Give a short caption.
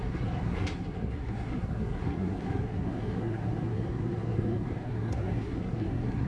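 Scania K310UB bus's 8.9-litre five-cylinder Scania DC9 diesel and ZF Ecomat six-speed automatic driveline running under way, heard on board.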